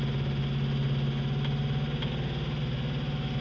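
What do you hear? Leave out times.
Sailboat's engine running steadily at a constant speed, a low even drone.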